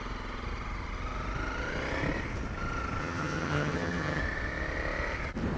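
Honda CRF250L's single-cylinder engine pulling as the motorcycle rides. Its pitch rises, drops at a gear change about two and a half seconds in, then rises again.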